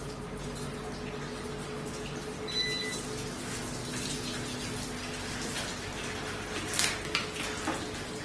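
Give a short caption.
Water poured from a bucket splashing and dripping on the metal top of a server rack cabinet, in several short bursts, over a steady hum.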